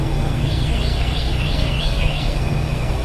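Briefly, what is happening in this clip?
Birds chirping.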